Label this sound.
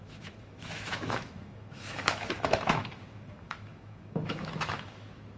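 paper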